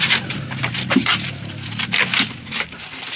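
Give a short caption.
Clear plastic wrapping crinkling and rustling in irregular crackles as it is pulled off new chairs.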